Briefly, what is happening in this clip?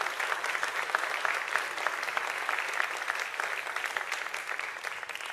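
Crowd applause.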